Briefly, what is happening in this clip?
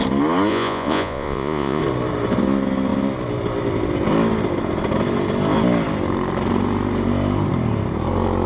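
GasGas dirt bike engine being ridden, revving up and down over and over, its pitch repeatedly rising and falling.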